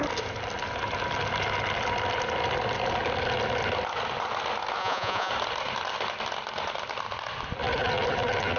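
Many small balls rolling and clattering down a marble run of curved wooden channels and plastic track pieces: a dense, fast rattle of clicks as they knock against each other and the track. The rattle gets louder about seven and a half seconds in.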